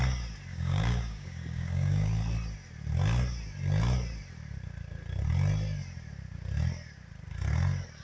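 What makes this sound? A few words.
buggy engine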